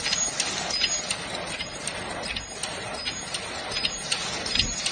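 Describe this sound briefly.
Automatic disposable mask machine with ultrasonic ear-loop welding, running.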